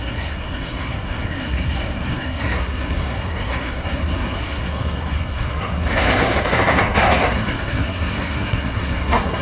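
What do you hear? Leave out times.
Freight train of container and tank-container wagons rolling past, wheels running over the rails with scattered clicks.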